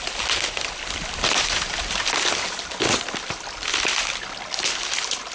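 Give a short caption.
Small half-frozen forest stream trickling and gurgling through gaps in its ice, a steady murmur broken by irregular plinks and splashes.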